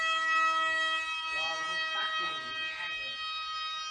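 Mini remote-control model plane in flight, its electric motor and propeller giving a steady high whine; the lower tones in it drop out a little over a second in.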